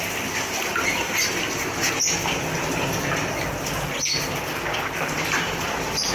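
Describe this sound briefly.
Outdoor ambience: short, sharp high bird chirps scattered over a steady background hiss.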